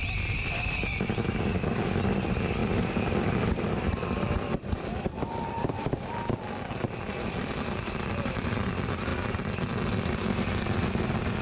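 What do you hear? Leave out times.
Consumer aerial fireworks going off.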